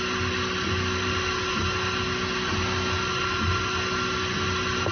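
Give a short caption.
FDM 3D printer printing a test piece: a steady hum from its fans, with the stepper motors buzzing through short, evenly repeated moves of the print head, and a couple of faint clicks.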